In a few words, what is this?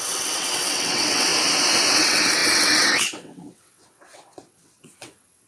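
hiss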